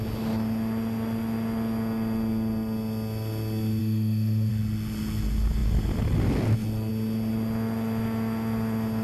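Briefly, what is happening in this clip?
Motor and propeller of a styrofoam model airplane, heard close up from its onboard camera.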